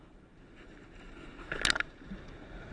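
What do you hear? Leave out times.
Snowboard sliding and scraping over hard-packed piste snow.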